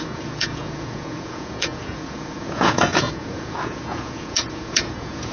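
Sharp clicks in near silence, some single and some in quick clusters, typical of the power switch of an Atten unit being flicked on and off while the unit fails to turn on.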